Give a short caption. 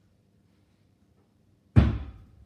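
Two loud bangs.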